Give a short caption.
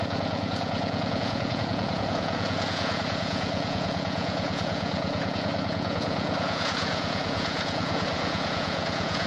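Portable drum concrete mixer running steadily, its engine and turning drum churning wet concrete.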